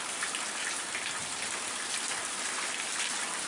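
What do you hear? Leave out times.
Steady rain falling on grass and pavement, an even hiss with scattered sharper drop ticks.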